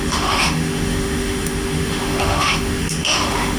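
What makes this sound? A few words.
spoon stirring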